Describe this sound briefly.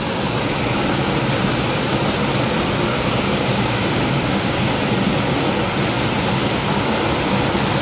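Mountain stream cascading over rocks into a pool: a steady, unbroken rush of falling water.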